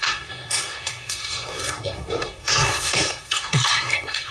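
Kitchen utensils clinking and knocking against bowls and pots in irregular, separate strikes, some with a short metallic ring; the loudest come a little under three seconds in and near four seconds.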